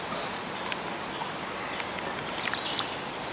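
Mute swan feeding with its head underwater: faint water sloshing and a few light clicks over a steady outdoor background noise.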